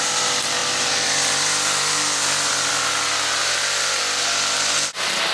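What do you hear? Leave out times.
Small petrol engine running steadily at a fairly constant speed, its tone drifting a little.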